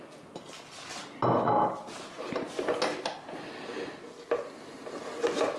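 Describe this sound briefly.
Powdered sugar being sifted: a utensil scrapes and taps around inside a metal mesh sieve over a mixing bowl, with irregular clinks.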